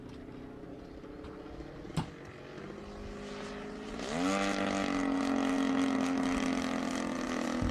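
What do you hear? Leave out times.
Gas engine of a 50cc EF Extra 300 radio-controlled aerobatic plane flying overhead, its propeller note rising and falling in pitch and loudness with throttle and passes.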